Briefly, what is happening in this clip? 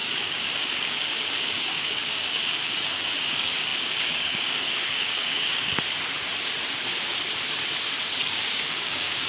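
Steady rush of water from a small rocky stream and waterfall.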